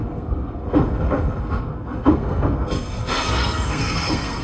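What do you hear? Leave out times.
Electric train running along the track, its wheels clicking in pairs over the rail joints.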